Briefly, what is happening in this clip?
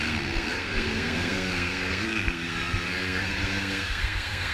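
Dirt bike engine revving up and falling off again and again as the rider races, accelerates and shifts around a motocross track, close to the engine, with a steady rush of wind on the microphone.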